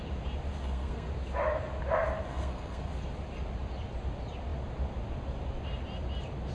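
Two short, harsh animal calls about half a second apart, about two seconds in, over a steady low outdoor rumble. Faint high chirps come near the start and again near the end.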